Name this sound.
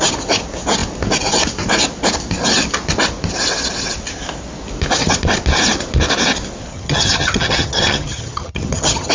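pen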